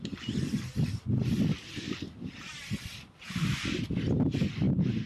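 Soft-bristled deck brush scrubbing wet non-skid fiberglass boat deck with deck cleaner, heard up close. There are about five back-and-forth scrubbing strokes, each lasting most of a second.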